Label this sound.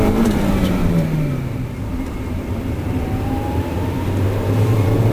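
car engine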